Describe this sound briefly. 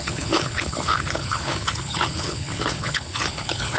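Close-up chewing and crunching of a mouthful of raw lettuce wrapped around spicy salad, with wet mouth smacks and irregular crunches throughout.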